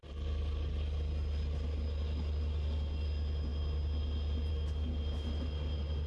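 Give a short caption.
Jan Shatabdi Express passenger train running on the track.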